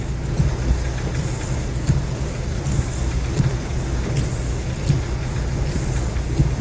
Sound effects > Vehicles
VEHMech-Samsung Galaxy Smartphone, CU Windshield Wipers, Exterior Nicholas Judy TDC
Windshield wipers. Exterior perspective.
Phone-recording, exterior, windshield-wipers